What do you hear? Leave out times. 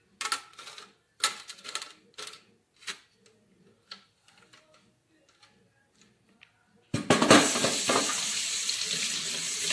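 A few short knocks and scrapes from the metal box grater being handled.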